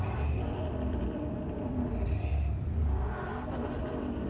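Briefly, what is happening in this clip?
Engine of a lowered 1990s Ford F-150 pickup rumbling steadily at low speed as the truck rolls slowly past.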